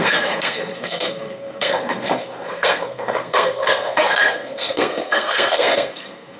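Irregular clatter and clicking as an Alaskan Malamute puppy bats and pounces on a measuring cup on a laminate wood floor, its claws skittering on the boards. The sharpest knock comes about three seconds in, and things go quieter near the end.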